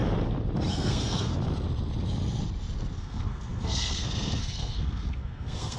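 Arrma Typhon 6S BLX RC buggy running on 6S power, its brushless motor and tyres heard as it drives off across grass, over heavy wind rumble on the microphone.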